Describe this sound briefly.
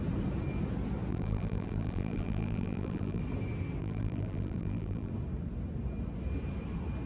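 Shinkansen bullet train running at speed, heard from inside the passenger cabin.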